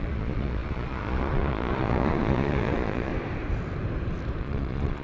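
Wind buffeting the microphone over surf washing on the beach: a steady rushing noise that swells about halfway through and eases near the end.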